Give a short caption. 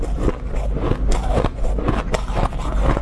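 Close-miked crunching and chewing of mouthfuls of freezer frost ice, a rapid run of crisp crackles, with a metal spoon scraping the frost in a metal bowl.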